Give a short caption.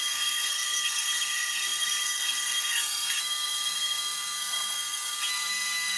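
Snapmaker's stepper motors whining as the blade-holder module cuts puzzle shapes into foam board.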